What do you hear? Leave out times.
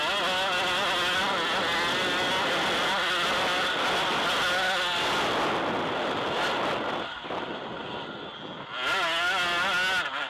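Enduro motorcycle engine heard from on the bike, revving hard and rising and falling in pitch as the rider accelerates and shifts along a dirt track.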